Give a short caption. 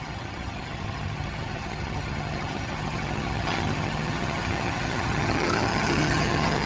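Diesel tractor engine pulling a trolley loaded with wet soil, under load.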